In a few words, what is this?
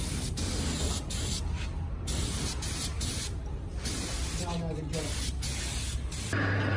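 spray gun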